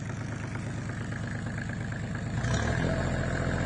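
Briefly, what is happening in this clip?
Volvo Penta D1-30A three-cylinder marine diesel running on a test stand: a steady idle.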